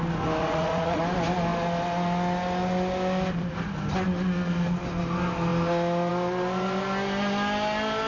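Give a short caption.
Onboard sound of a Spec Racer Ford Gen3 race car's engine at full throttle.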